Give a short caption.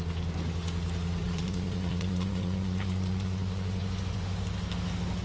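Pickup truck engine running steadily while towing a drift boat on its trailer up the launch ramp.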